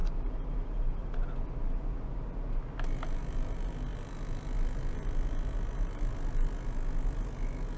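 Small ultrasonic cleaner running, a steady low hum and rumble. A brighter hiss joins suddenly about three seconds in.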